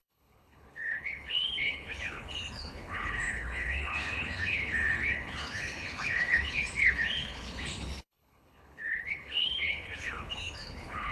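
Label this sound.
birds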